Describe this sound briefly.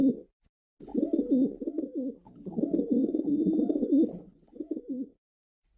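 Rock pigeons cooing.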